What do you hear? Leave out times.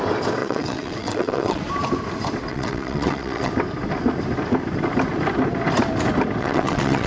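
Summer toboggan sled running down a stainless steel trough.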